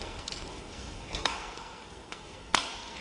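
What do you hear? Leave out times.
Badminton rackets striking the shuttlecock in a doubles rally.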